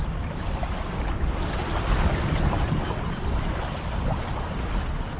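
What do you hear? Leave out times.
Wind buffeting the microphone in a steady low rumble, over small waves lapping at the shore.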